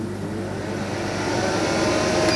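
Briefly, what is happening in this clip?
A click.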